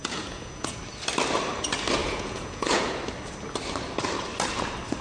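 Tennis rally on an indoor court: sharp racket-on-ball hits roughly every one and a half seconds, the loudest about a second in, with softer ball bounces and players' footsteps between them. Each hit echoes around the large arena.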